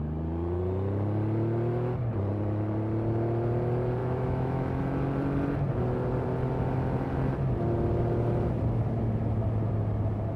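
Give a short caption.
2024 Triumph Rocket 3 GT's 2.5-litre inline-three engine and exhaust pulling hard through the gears: the pitch climbs and drops back at each of about four upshifts.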